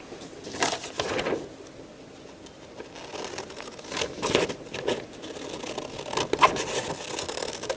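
Metal scissors snipping through a sheet of paper, with the paper rustling as it is held and turned. Several short snips and crinkles come and go.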